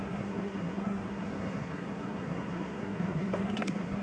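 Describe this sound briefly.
Steady hiss of heavy rain in a thunderstorm, with a few sharp ticks of drops or hail striking nearby. A steady low hum runs underneath.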